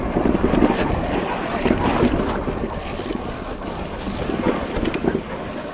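Creek water rushing and splashing, a steady irregular wash with small crackling splashes throughout.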